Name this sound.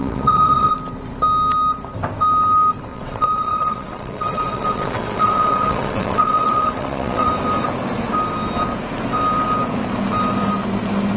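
garbage truck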